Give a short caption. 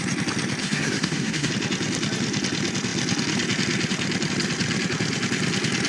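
An engine running steadily: a continuous low rumble with fast even pulsing and a hiss above it, with no change in speed.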